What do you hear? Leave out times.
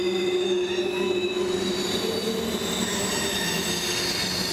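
Freight train of covered hopper cars rolling over a steel trestle bridge: a steady rumble of wheels on rail.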